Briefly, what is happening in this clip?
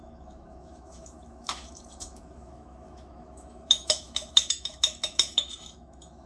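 A metal spoon clinking against a glass jar of wet seasoning: a couple of light clicks.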